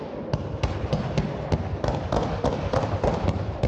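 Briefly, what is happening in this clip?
Consumer category 2 fireworks going off in a finale.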